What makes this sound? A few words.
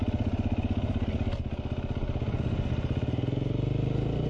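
motorcycle engine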